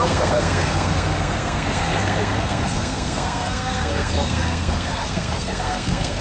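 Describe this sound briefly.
Tow truck's engine running with its reversing alarm beeping.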